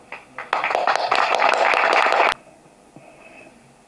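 A short burst of audience applause, many hands clapping, which starts about a second in and cuts off suddenly after under two seconds.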